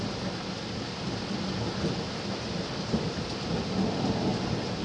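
Thunder rumbling low over a steady hiss, swelling about four seconds in.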